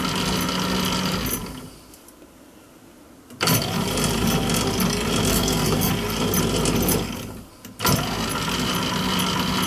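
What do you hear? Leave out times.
Old lathe running under power as the carriage traverses along a brass helical gear blank.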